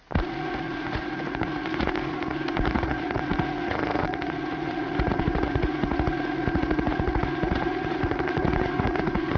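A train running: a steady mechanical drone with rapid rhythmic clatter that grows busier about halfway through. It opens with a sudden loud bang.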